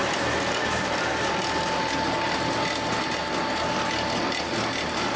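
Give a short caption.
Automatic vacuum investment mixer for jewellery casting running its stirring and vacuum cycle.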